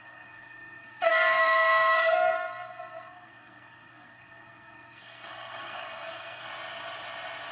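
ESU LokSound V4.0 decoder in a Liliput model of a BLS RABe 515 multiple unit, played through the model's small loudspeaker: one loud horn blast of about a second, then after a pause a steady hiss of about three seconds.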